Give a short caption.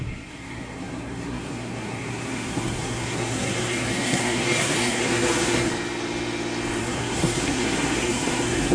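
Pressure-washing rig's engine running at a steady drone.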